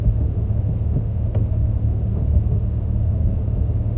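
Steady low rumble of background shop noise, with one faint click about one and a half seconds in.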